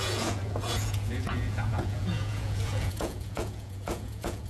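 Meat cleaver chopping crispy-skinned roast pork belly on a thick wooden chopping block. There is a chop or two about a second in, then a quick run of about six sharp chops, two to three a second, from about two and a half seconds in. A steady low hum runs underneath.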